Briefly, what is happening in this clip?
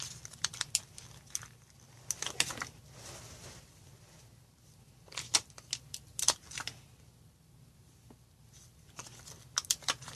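Light crinkling and small sharp clicks of fingers handling a plastic-backed strip of craft pearls and pressing the pearls onto a paper card. They come in short clusters with pauses between.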